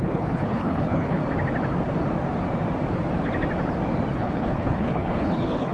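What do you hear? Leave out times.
Riverbank ambience: a steady low rush, with small birds chirping in short trills and twitters again and again.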